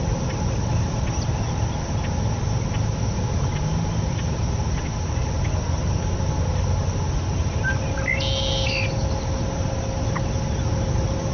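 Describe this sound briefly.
Marsh ambience: a steady high insect drone over a low rumble.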